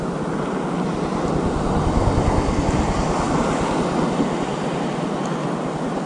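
Steady wind buffeting the microphone, a low rushing rumble, over the wash of sea waves around the kayak.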